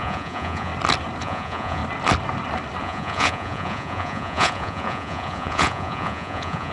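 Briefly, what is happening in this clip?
Dishwasher running its wash cycle, heard from inside the tub: a steady rush of spraying water.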